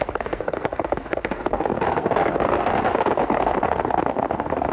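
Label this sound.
horse hooves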